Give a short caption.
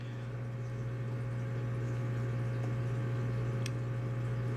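A steady low hum over a faint hiss.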